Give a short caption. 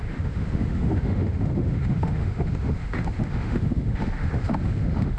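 Mountain bike descending a rocky dirt trail, heard from the rider's camera.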